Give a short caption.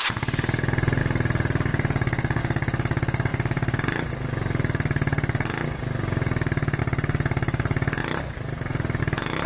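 Yamaha Cygnus X scooter's single-cylinder four-stroke engine, exhausting through an OVER Racing stainless and carbon aftermarket muffler.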